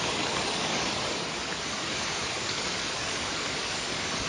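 Rain-swollen, muddy creek water rushing steadily over rocks where it has spilled across the trail.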